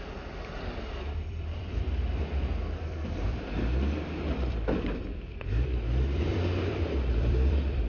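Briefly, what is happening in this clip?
Lifted off-road pickup truck's engine running and revving at low speed as it crawls over boulders, under a heavy low rumble that swells and drops.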